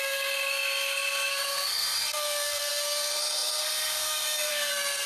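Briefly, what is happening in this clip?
Handheld wood router running at high speed while routing a relief carving into a wooden panel: a steady high whine over the hiss of the cut, its pitch wavering slightly as the bit is fed through the wood.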